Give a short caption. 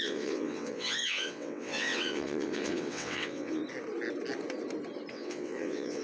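Caged pigeons cooing, a continuous low murmur.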